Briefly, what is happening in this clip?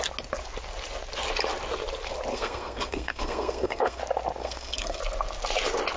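Close-miked biting and chewing of a tall stacked cheeseburger with melted cheese: a dense, irregular run of wet clicks, smacks and soft crunches.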